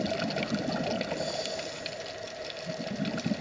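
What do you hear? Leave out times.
Underwater sound heard through a camera's waterproof housing.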